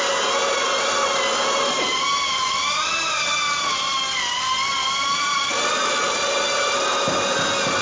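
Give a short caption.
Pneumatic drill drilling out the heads of plug rivets in an aircraft wing spar to remove them.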